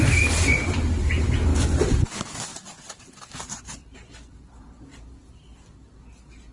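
Woven plastic feed sack rustling as it is handled, with a brief high squeak near the start. After about two seconds it cuts off suddenly to a faint background with a few light ticks.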